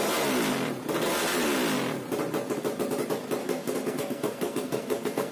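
Yamaha Jupiter drag bike's bored-up 200cc carbureted single-cylinder four-stroke revved through a new aftermarket exhaust: two hard blips whose pitch falls as the throttle shuts. About two seconds in it drops to a lumpy, pulsing idle.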